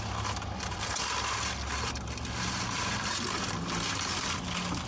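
Low steady hum inside a car's cabin, with light rustling, crackling and small clicks from people eating fast food and handling its packaging.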